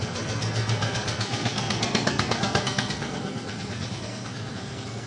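A small engine running, with a rapid, evenly spaced ticking over a steady low hum that swells to its loudest about one and a half to two and a half seconds in and then fades away.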